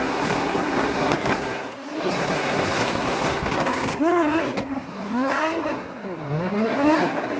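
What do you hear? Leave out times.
Nissan R35 GT-R drift car's engine revving up and down again and again through a drift, over the steady screech of sliding tyres.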